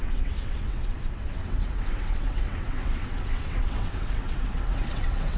cargo train terminal, Ljubljana - train starts, sounds of power station
freight train departs, afterwards the sound of the nearby power station
(Sony PCM-D50, DPA4060)